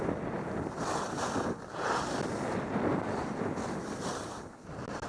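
Wind rushing over a helmet camera's microphone and skis hissing over packed snow on a downhill run. The rush swells and eases roughly once a second with the skier's turns, and grows quieter in the last couple of seconds.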